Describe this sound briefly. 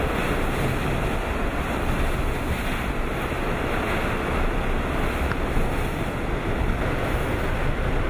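Typhoon eyewall wind and driving rain: a loud, steady rush that swells slightly in gusts, with the wind buffeting the microphone.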